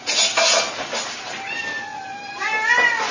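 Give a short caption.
Kittens meowing.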